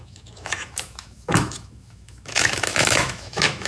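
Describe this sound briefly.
A tarot deck being shuffled by hand: short snaps and riffles of the cards.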